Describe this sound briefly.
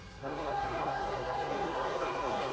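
The lead locomotive's Nathan K5HLL five-chime air horn blows the grade-crossing signal: long, long, short, long.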